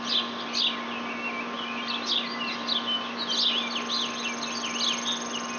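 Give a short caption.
Several songbirds chirping and singing in quick, overlapping calls.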